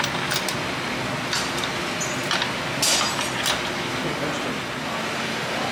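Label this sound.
clinking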